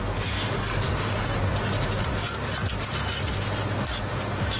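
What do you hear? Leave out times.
Expanded polystyrene foam insulation squeaking and crackling as gloved hands rub and pry it off a water heater's tank. Many short scratchy clicks sit over a steady low hum.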